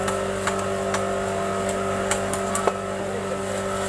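Pangas fish being sliced on an upright boti blade, giving scattered sharp clicks and crunches, the strongest a little before three seconds in, over a steady machine hum.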